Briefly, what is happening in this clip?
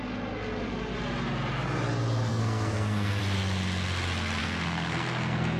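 Avro Lancaster's four Rolls-Royce Merlin V12 piston engines droning in a low flypast.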